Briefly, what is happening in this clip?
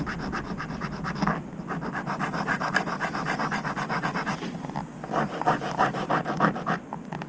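Small abrasive sanding stick rubbed quickly back and forth over a small plastic model part, smoothing off the sprue marks.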